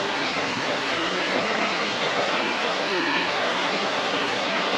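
Fast mountain river rushing over a rocky bed: a steady, even rush of water.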